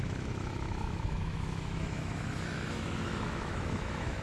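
Massey Ferguson 35 tractor engine idling steadily.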